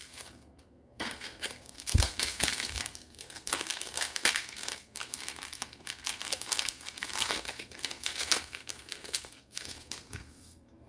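Foil wrapper of a Pokémon Sword and Shield booster pack crinkling and tearing as it is ripped open by hand. The crackling starts about one and a half seconds in and dies down near the end.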